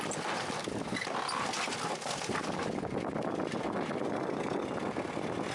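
Kubota diesel tractor with a front-end loader running, over irregular cracking and clattering of the wooden lean-to and its aluminum roof sheets as they are pulled down. Near the end the clatter dies away and the engine runs on steadily.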